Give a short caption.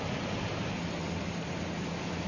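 Hop picking machine (curtain picker) running on its infeed, loud and steady, with a constant low hum and the clatter of its conveyors.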